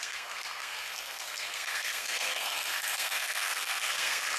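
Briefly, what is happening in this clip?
N gauge 113 series model train running along the track: a steady whirring rattle of its motor and wheels, dotted with light clicks over the rail joints.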